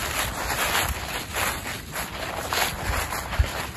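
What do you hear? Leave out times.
Footsteps walking through thick dry fallen leaves: a continuous crunching and rustling of leaf litter underfoot, in a steady walking rhythm.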